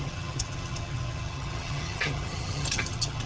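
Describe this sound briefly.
A few scattered light clicks and ticks of a screwdriver and small screws being handled on a carbon-fibre quadcopter frame.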